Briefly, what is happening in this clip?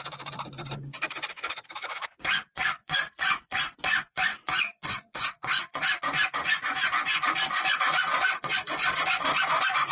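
Hand file rasping on leaf-spring steel in repeated push strokes.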